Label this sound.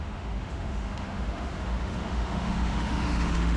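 vehicle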